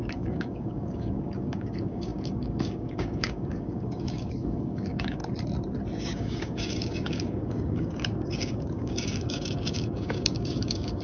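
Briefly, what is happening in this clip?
A cat crunching and chewing dry kibble from a tray, in irregular clusters of small crunches, over a steady low hum.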